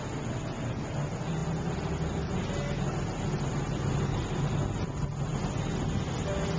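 Motorboat engine running steadily as the boat moves along: a constant low hum under an even rush of noise, heard from on board.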